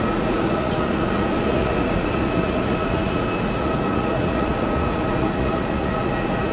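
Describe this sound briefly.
Airliner jet engines: a steady rushing noise with several high whines.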